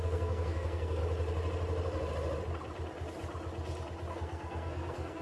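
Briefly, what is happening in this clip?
Hero motorcycle engine running at low riding speed.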